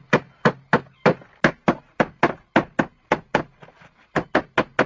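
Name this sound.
wood knocking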